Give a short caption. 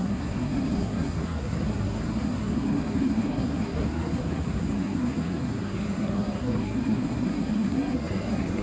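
New York City subway train standing at the station with a steady low rumble and hum.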